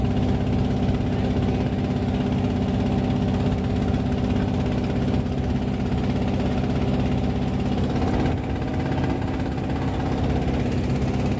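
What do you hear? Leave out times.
Wooden boat's engine running steadily while the boat is underway, a constant drone with an even pitch.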